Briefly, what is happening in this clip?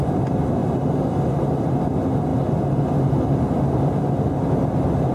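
Airliner cabin noise in flight: a steady drone of engines and airflow with a low hum.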